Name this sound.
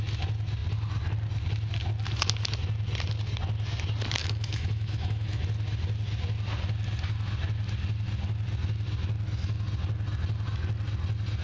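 rumble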